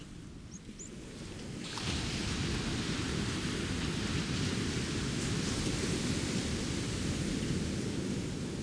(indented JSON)
{
  "title": "Amble By the Sea, UK - Almost high tide ...",
  "date": "2016-11-16 15:30:00",
  "description": "Amble ... tide coming in ... early on a lady berates her dog for rolling on a dead seal ... waves hitting banks of sea weed ... bird calls from rock pipit ... black-headed gull ... starling ... redshank ... turnstone ... lavalier mics clipped to T bar on mini tripod ...",
  "latitude": "55.33",
  "longitude": "-1.56",
  "altitude": "1",
  "timezone": "Europe/London"
}